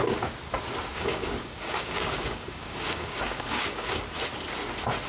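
Soft, irregular rustles and light knocks of a person moving about in a plush mascot costume, the loudest knock about half a second in.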